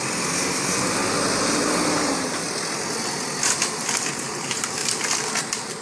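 JCB 3DX backhoe loader's diesel engine running under load, its pitch rising and falling again about one and a half seconds in as it revs. In the second half, a run of sharp clicks and knocks sounds over the engine.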